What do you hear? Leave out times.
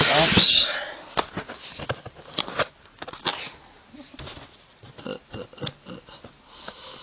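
Scissors cutting and scraping at a cardboard box and its packing tape, with handling clicks and knocks.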